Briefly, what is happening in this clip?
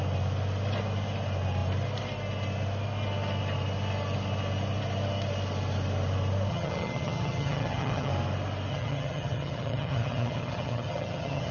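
Engine of a three-wheeled sugarcane grab loader running steadily at an even pitch while the machine drives and grabs cut cane.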